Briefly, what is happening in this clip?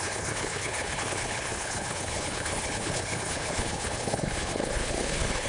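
Homemade twin-engine paramotor built from two Yamaha VR150 two-stroke motorcycle engines, running on the ground with its propeller turning.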